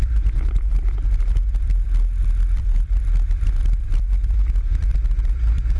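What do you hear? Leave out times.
PGO 500i off-road buggy's engine running steadily as it drives along a dirt trail, heard from on board as an even low rumble with no changes in pace.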